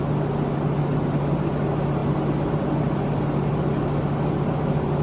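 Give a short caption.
Truck engine running steadily under load, heard from inside the cab, with tyre noise on a gravel road, while the truck is pulled up a hill on a tow strap.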